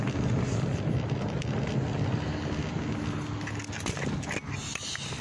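Street noise heard while walking, with the phone rubbing against a jacket. There are a few sharp knocks about four and four and a half seconds in.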